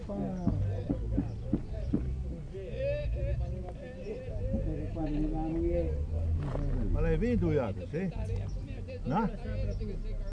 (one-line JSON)
{"title": "alto, sport arena, boule play", "date": "2009-07-25 00:28:00", "description": "regional boule competition - single sounds of metal balls hitting a wooden panel, throws and voices\nsoundmap international: social ambiences/ listen to the people in & outdoor topographic field recordings", "latitude": "44.11", "longitude": "8.00", "altitude": "650", "timezone": "Europe/Berlin"}